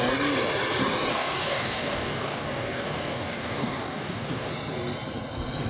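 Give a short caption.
Electric ducted fan of an RC De Havilland Vampire model jet, an FMS 64 mm 11-blade fan on a 4S motor, whining as the model makes two low passes.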